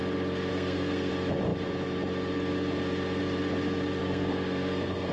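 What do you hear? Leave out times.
Yamaha FJR1300 motorcycle's inline-four engine running at a steady cruising speed, its pitch holding level, with wind rushing over the microphone.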